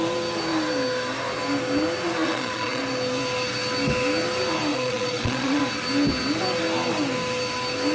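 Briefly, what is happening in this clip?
Red upright vacuum cleaner running on carpet: a steady motor whine.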